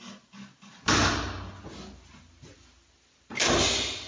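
Chiropractic drop table: the drop section gives way under the chiropractor's thrust during a drop adjustment for a pelvic misalignment. There are two loud clacks about two and a half seconds apart, each ringing on briefly.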